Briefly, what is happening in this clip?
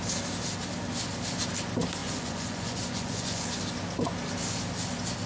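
Sponge rubbing and dabbing across cardstock: a continuous soft, scratchy rubbing broken by a few light taps, over a faint steady hum.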